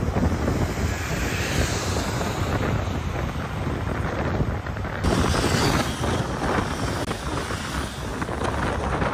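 Wind rushing over the microphone with the low rumble of a moving van's road noise. The sound shifts abruptly about five seconds in.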